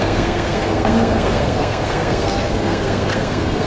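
Steady hall room noise with a low hum, broken by scattered light taps and clicks.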